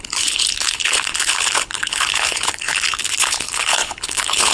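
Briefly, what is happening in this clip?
Packaging being handled and torn open: crinkling and tearing in long bouts, with sharp clicks in between and short pauses.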